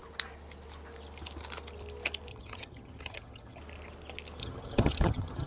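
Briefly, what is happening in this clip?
A dog picking up, mouthing and sniffing a piece of raw meat on a tile floor, with small clicks and jingles from its claws and collar tag.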